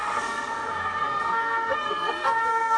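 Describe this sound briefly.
Two-tone French emergency sirens ("pin-pon") on a convoy of police vans driving past.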